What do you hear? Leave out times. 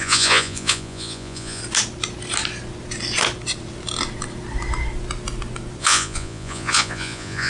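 Sticker paper being handled.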